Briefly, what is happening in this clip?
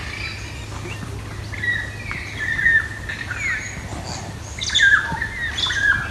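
Several New Zealand forest birds chirping and whistling in short overlapping calls of varying pitch, with a faint low rumble underneath.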